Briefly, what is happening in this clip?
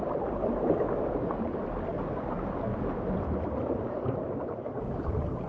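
Underwater ambience on a coral reef: a steady, muffled wash and rumble of moving seawater, with faint scattered clicks.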